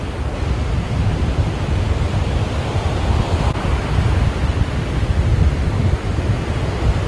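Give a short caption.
Rough sea surf breaking on a beach, a steady roar that swells and ebbs as the waves come in, with wind rumbling on the microphone.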